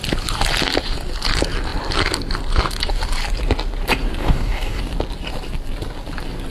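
A person biting into and chewing a lettuce-wrapped piece of pork belly: crisp crunches of the lettuce and wet chewing. The crunches are thickest in the first couple of seconds and then thin out to occasional ones.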